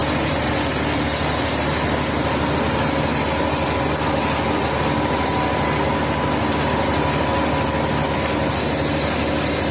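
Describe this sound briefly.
Asphalt mixing plant machinery running: a loud, steady mechanical drone with a constant hum of electric motors and aggregate conveyors, unchanging throughout.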